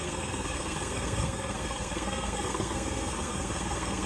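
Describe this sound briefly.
Steady machinery noise from a box-girder launcher working as its leg is moved, with a faint high warbling tone running through it.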